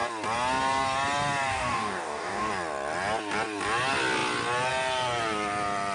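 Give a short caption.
Stihl 070 single-cylinder two-stroke chainsaw at full throttle, ripping lengthwise through a large sengon log.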